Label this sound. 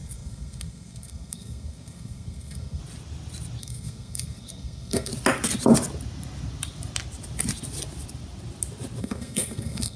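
hand tools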